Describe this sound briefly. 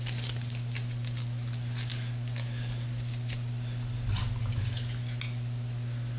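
Trading cards and plastic packaging being handled on a table: scattered crinkles and light clicks.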